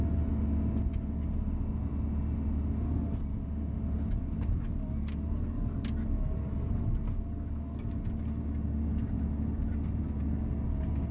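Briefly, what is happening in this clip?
Bobcat compact excavator's diesel engine running steadily under working load, heard from inside the cab, with a whine that dips and rises in pitch as the boom and bucket work.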